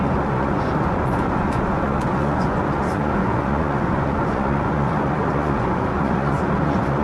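Steady rush of engine and airflow noise inside an Airbus A380 cabin in cruise, at an even level throughout.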